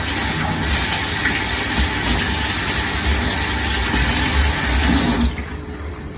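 Kitchen tap running into a stainless steel sink, the stream splashing over hands rinsing under it; the tap is shut off about five seconds in and the rush stops suddenly.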